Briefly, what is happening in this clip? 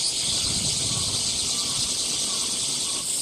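A chorus of cicadas shrilling high and steady, the sound changing abruptly a few times where clips are cut together.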